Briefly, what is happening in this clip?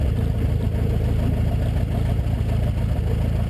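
Cessna 172's piston engine and propeller running steadily at taxi power.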